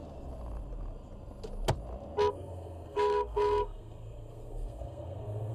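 Car horn tooted three times, one short toot and then two longer ones in quick succession, just after a sharp click, over a car engine idling.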